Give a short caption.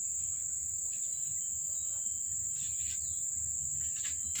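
Insects droning steadily on one high pitch, with scattered faint clicks and a few short high chirps.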